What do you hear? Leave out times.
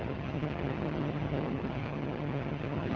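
Steady wind rushing over the microphone of a camera on a moving bicycle.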